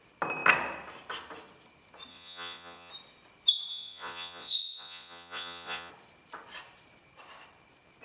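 A lathe chuck backing plate being fitted by hand onto the lathe spindle's taper: a series of metal-on-metal clinks and knocks, a few with a short high ring, the loudest about a half, three and a half and four and a half seconds in. It is a trial fit of the backing plate's recut taper on the spindle nose.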